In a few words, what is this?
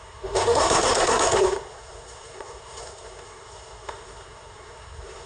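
sewing machine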